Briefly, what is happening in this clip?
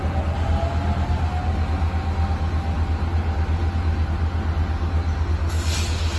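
Metro light rail train with a steady low rumble.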